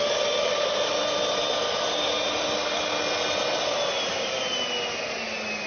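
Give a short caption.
Asada Pro 25 bolt-threading machine running, its die head turning on a round steel bar with cutting oil: a steady mechanical whine over a hiss.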